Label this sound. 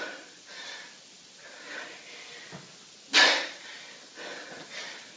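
breathing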